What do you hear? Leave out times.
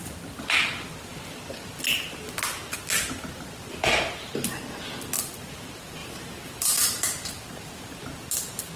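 Crab leg shells cracking and snapping as they are broken apart by hand: a dozen or so irregular sharp cracks and clicks.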